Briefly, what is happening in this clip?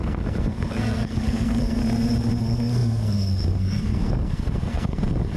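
Quadcopter drone's motors and propellers humming steadily, picked up by the drone's onboard camera, with wind buffeting the microphone.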